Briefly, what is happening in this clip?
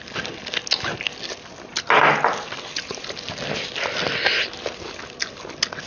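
Close-miked eating of braised sheep marrow bones: sucking and slurping the marrow out of the bone ends, with chewing and scattered sharp crunches and clicks.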